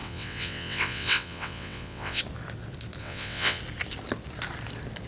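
Close-miked eating, a lox and bagel sandwich being bitten and chewed: faint scattered crunches and small wet mouth clicks, with one sharper click about a second in.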